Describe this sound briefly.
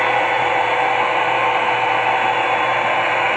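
Revlon One-Step hair dryer and volumizer, a hot-air round brush, running steadily as it is worked through hair.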